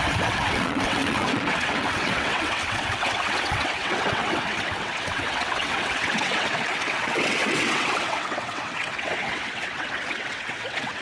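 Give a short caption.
Pangasius catfish churning and splashing at a pond's surface as they feed: a steady rush of agitated water.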